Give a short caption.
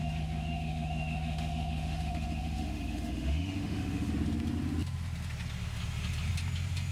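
Early Ford Bronco engine running at crawling speed while the truck climbs over rocks.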